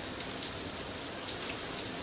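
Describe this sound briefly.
Overhead rain shower running, a steady spray of water pouring down and splashing onto a person and the tiled floor.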